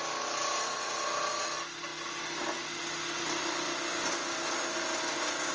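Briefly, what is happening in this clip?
Wood lathe running while a gouge cuts a spinning wood blank: a steady whine with the scraping hiss of the cut.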